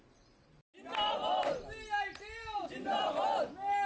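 A group of men shouting political slogans in unison, loud chanted calls of about a second each, repeating. They start about a second in, after a brief tail of narration and a short silence.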